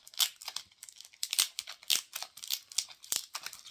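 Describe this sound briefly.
Crinkly plastic wrapping of a blind-packed acrylic stand being opened by hand: a quick, irregular run of sharp crackles and rustles.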